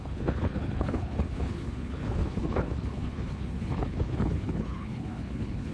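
Wind buffeting the phone's microphone over the low rumble of a moving motorcycle, with a few short higher tones cutting through now and then.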